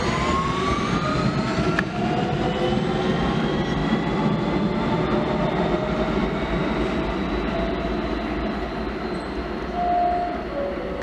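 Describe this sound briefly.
R160 subway train accelerating out of the station.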